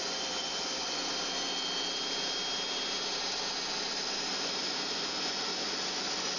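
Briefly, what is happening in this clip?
Miele Grandiosa T washing machine in its final spin at 1500 rpm, loaded with towels and a bath mat: a steady high-speed whir of drum and motor with a faint whine.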